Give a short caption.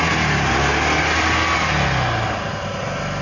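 Steyr-Puch Haflinger's air-cooled flat-twin engine revving up and down as the vehicle drives off-road over a dirt track.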